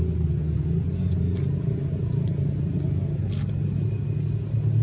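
Steady low rumble, with a few faint short high chirps or squeaks over it.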